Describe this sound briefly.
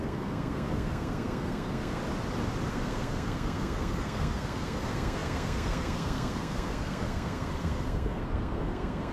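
Mediterranean surf breaking and washing ashore in a steady rush, with wind rumbling on the microphone.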